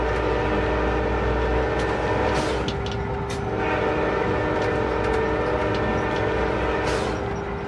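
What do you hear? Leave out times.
CSX locomotive horn sounding for a grade crossing, heard from inside the cab: long held blasts broken by short pauses, over the rumble of the locomotive and rails, with scattered clicks.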